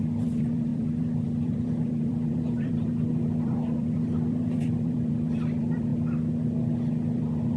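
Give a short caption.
A steady low hum, even in pitch, with a few faint ticks over it.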